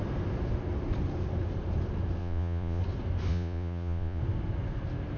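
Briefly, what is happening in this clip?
Road traffic on a city street: a steady rumble of cars and other vehicles passing.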